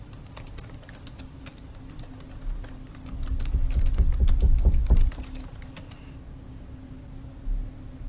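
Rapid typing on a computer keyboard, a quick run of key clicks that stops about six seconds in. A low rumble swells under it from about three to five seconds in, the loudest part, over a steady low hum.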